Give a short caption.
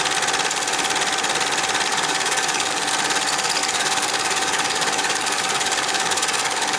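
Super 8 film projector running: a steady mechanical whir with a constant tone through it.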